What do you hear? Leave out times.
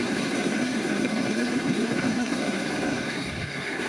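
Parkside PTBMOD 710 B2 bench drill press running at about 500 rpm, boring a 12 mm bit into 12 mm steel without a pilot hole: a steady motor and cutting noise.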